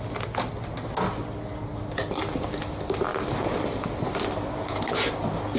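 Low, steady mains hum from a 1600-amp high-current supply transformer under load as it drives current through a padlock's hasp, with scattered sharp clicks and crackles, the loudest about a second in.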